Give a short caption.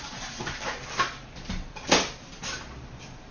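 Hands handling cardboard trading-card boxes and packs: irregular taps, clicks and brief rustles of card stock and wrappers.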